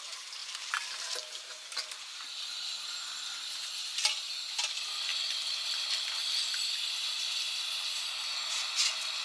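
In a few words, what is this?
stream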